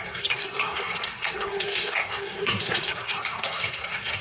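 Cumin seeds and asafoetida sizzling in a spoonful of hot oil in a small bowl over a gas flame, with scattered pops and crackles: the oil is hot enough for the tadka.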